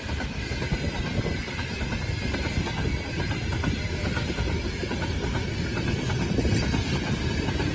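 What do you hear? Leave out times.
Long freight train of 90-plus wagons rolling past.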